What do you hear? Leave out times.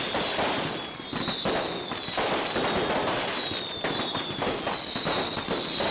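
Fireworks going off in rapid succession: a dense, loud crackling and popping.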